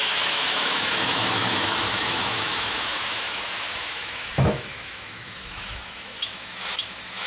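Blended green-chilli spice paste hitting hot oil in an aluminium wok: a loud sizzle that starts at once and slowly dies down. There is a brief low thump about halfway through, and light clicks of a spatula on the wok near the end.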